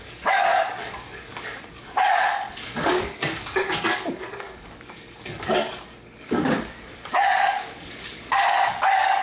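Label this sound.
dog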